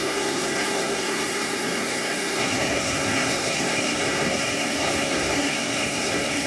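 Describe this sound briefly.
CNC router spindle running at speed while its bit mills a pocket into a white-faced board: a steady, unbroken machine whine made of several held tones over cutting noise.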